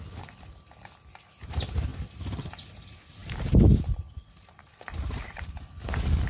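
A flock of wattled starlings fluttering and scuffling around a feeding dish: bursts of low wing-flapping rumble with light ticks, and one loud low thump about three and a half seconds in.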